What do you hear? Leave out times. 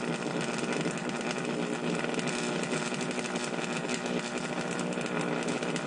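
A 15,000-volt electric arc buzzing and crackling as it burns through two lithium-ion batteries.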